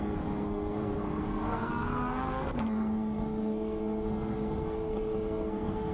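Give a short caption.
Sport motorcycle engine running at steady, slowly drifting revs.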